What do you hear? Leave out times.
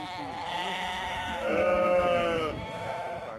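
A flock of goats bleating: a few loud single calls first.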